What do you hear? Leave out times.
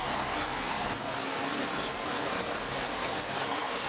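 O gauge model train running on three-rail track: a steady, even rolling noise of the wheels and motor.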